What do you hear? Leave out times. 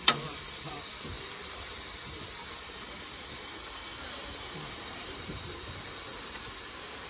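A narrow-gauge Hunslet saddle-tank steam locomotive standing with steam up, hissing steadily. A few sharp knocks come from the footplate.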